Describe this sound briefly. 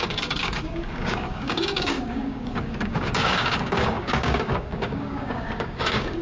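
Capsule toy (gashapon) vending machine being worked by hand.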